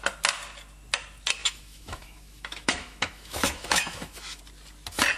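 Irregular light clicks and knocks of tools and parts being handled on a wooden workbench: a thin aluminium strip and a plastic freezer door handle set down, and an electric drill picked up. The drill is not running.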